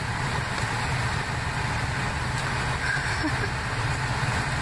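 Steady low rumble of car noise heard from inside a vehicle.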